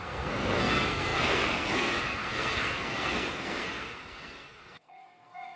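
A train passing over a level crossing: a rushing rumble that swells, holds and then fades away. About four and a half seconds in, the crossing's warning bell starts, with a repeating ding about twice a second.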